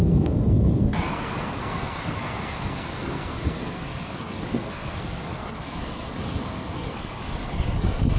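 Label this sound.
thunder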